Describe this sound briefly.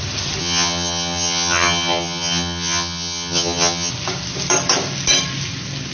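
Spatula stirring and scraping against a metal kadai while chopped carrots, green beans, cashews and raisins fry in oil and ghee.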